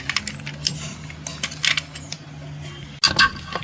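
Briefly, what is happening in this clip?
Irregular light clicks and clacks of small toy cars being handled.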